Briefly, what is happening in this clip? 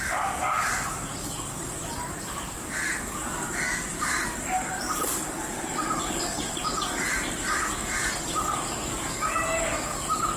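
Crows cawing repeatedly over the low rumble of a distant WDM-3A diesel locomotive hauling a passenger train.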